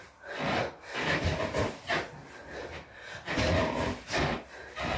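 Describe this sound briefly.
A person breathing hard in quick, noisy puffs, in time with repeated crunches, with clothing rubbing and shifting on a foam exercise mat.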